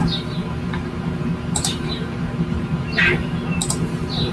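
Computer mouse clicking three times, about two seconds apart, each a quick press and release, over a faint steady hum. A brief soft noise comes about three seconds in.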